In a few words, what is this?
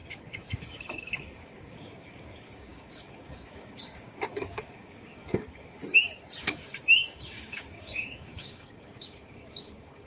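bird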